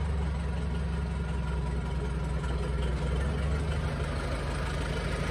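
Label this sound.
tractor engine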